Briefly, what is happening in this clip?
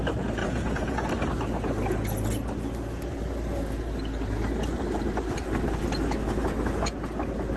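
Engine of heavy earthmoving equipment running steadily, with a continuous patter of small clicks and rattles.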